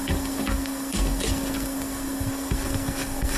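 Light, scattered clicks and taps from working a computer's pen or mouse, with two sharper clicks about a second in, over a steady low hum.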